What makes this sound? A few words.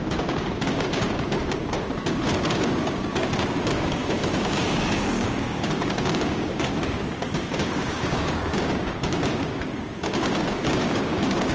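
fireworks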